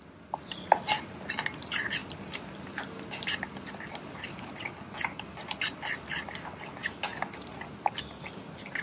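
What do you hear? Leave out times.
Metal spoon stirring a thick, wet curry-powder paste in a ceramic bowl.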